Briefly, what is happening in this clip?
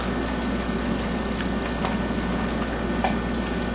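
An egg frying in butter in a well-seasoned cast iron skillet: a steady low sizzle with a few scattered small pops.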